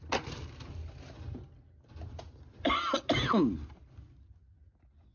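A man coughs hard twice about two and a half seconds in, with a rough, voiced tail that falls in pitch; this is the loudest sound. Earlier there is a sharp click and a second or so of rustling as blister-carded toy cars are handled in a cardboard box.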